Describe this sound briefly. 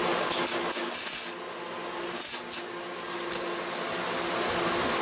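MIG welder laying a series of short tack welds on steel sheet.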